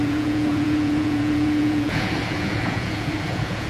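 Jet airliner cabin noise during takeoff: a steady engine rumble with a held hum on top. The hum stops about two seconds in, leaving a rougher, hissier rush of cabin noise.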